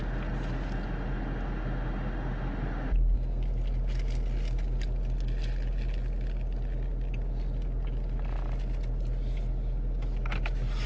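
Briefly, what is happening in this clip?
Steady hum of a car idling, heard inside its cabin, with scattered clicks and crinkles from the paper sandwich wrapper and eating.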